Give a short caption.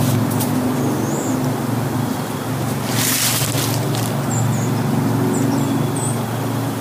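Outdoor ambience among trees.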